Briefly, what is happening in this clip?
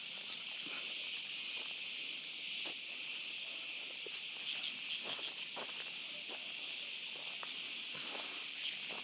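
Cicadas singing in a steady, high-pitched chorus, with scattered footsteps and rustles through dry vegetation.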